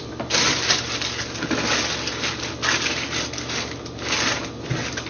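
Hands rummaging through stored craft supplies: packaging rustling and crinkling, with scattered light clatter and a sharper knock at the very start.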